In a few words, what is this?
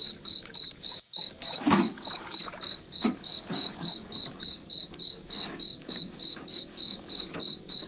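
insect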